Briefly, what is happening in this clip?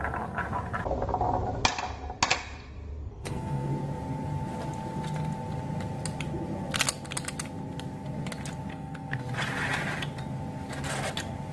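Glass marbles rolling down wooden marble-run tracks, including a carved wavy ramp.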